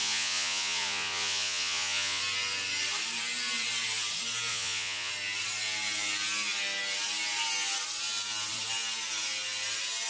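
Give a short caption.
Small electric angle grinder with a cut-off disc cutting through sheet steel, running without a break, its motor whine wavering in pitch as the disc bites into the cut.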